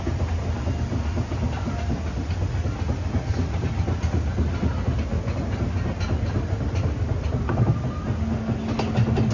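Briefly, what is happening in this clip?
Steady clattering rumble of a ride boat riding a chain-driven conveyor lift.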